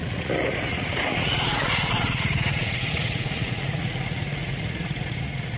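A motor vehicle passing, faintly: its engine sound swells to its loudest about two seconds in, then fades away over a low, steady hum.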